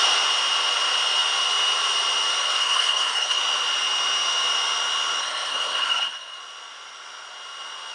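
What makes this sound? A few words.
rotary hammer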